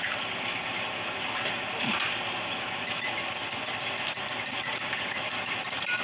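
Eggs being beaten with a fork in a hard serving dish: a fast, even clicking of the fork against the dish that starts about three seconds in. Before it, a few light separate taps and knocks.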